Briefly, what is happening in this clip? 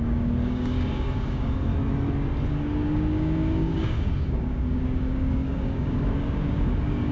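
Nissan RB20DET turbocharged straight-six in an R32 Skyline GTST, heard from inside the cabin over constant road and wind noise as it is driven hard on track.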